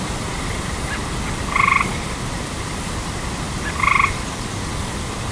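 A frog croaking twice: two short, pulsed croaks about two seconds apart.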